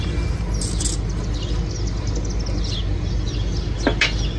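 Small birds chirping faintly in short calls over a low steady background hum, with a single sharp click about four seconds in.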